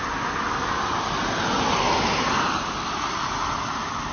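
A road vehicle passing on its tires, swelling to a peak about two seconds in and then fading, over a steady low rumble.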